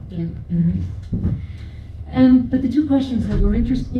neoscenes: killertv fragment
A short fragment from the premiere episode of KillerTV with the Waag Society in their new pakhuis de Zwijger studio
Amsterdam, The Netherlands, March 2007